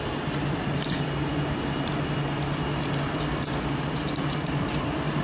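Steady low electrical hum from DC fast-charging equipment as a charging session begins, with a few faint clicks.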